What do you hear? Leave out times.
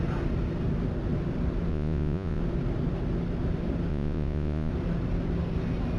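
A steady low mechanical hum: a constant drone over rumble, starting abruptly and holding unchanged.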